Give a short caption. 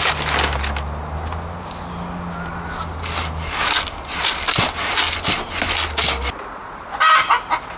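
Dry grain poured from feed bags into a plastic bucket feeder, a steady rushing patter, with chickens clucking. There are scattered clicks and one sharp knock.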